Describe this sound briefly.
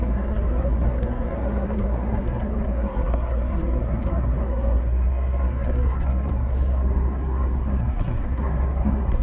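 Compact loader's engine running steadily under working load, heard from inside the cab, with tones that shift in pitch as the hydraulics work the bucket.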